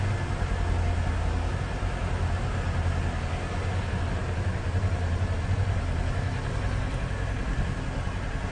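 Sport motorcycle engine running at low revs, a steady low rumble with a fast even pulse, as the bike creeps along and comes to a stop.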